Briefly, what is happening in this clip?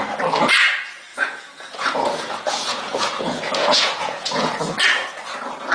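French bulldog puppy play-barking, short high yaps and barks in quick runs.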